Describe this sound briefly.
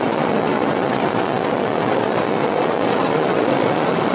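Loud, steady din of a container ship's engine room: the running slow-speed two-stroke MAN B&W main diesel engine and auxiliary machinery, an even rushing noise with a faint steady hum under it.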